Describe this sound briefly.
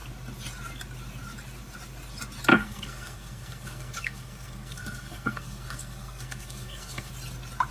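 Wooden spoon stirring melted butter and sugar in a stainless steel saucepan, with light scattered clicks of the spoon against the pan.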